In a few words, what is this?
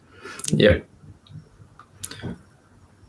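clicks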